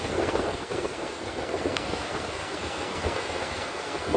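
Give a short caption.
Wind buffeting the microphone.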